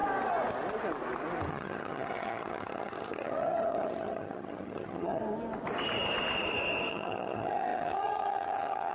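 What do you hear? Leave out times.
Indistinct crowd chatter and voices echoing in a large arena hall, with no clear words.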